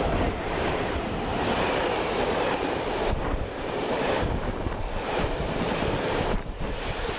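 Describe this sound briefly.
Freight train of hopper wagons passing close by.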